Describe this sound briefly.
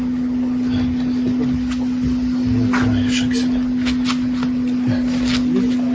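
A steady low hum runs throughout, with scattered light clicks and taps of carp tackle being handled on a rod pod and bait boat.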